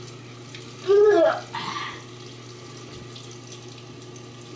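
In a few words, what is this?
cough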